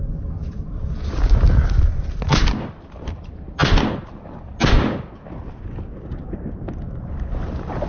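Three shotgun shots fired at flying ducks, the first about two seconds in, then two more about a second apart.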